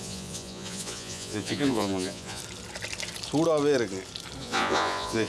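Short bits of a person's voice, twice, over a steady low hum and hiss, with a brief rushing noise near the end.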